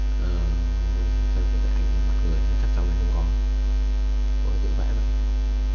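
Steady electrical mains hum on the recording, with a few faint, brief murmurs of a voice.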